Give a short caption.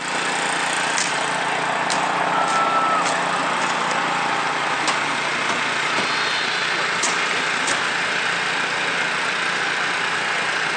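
Small gasoline engine of a portable hydraulic rescue-tool power unit running steadily.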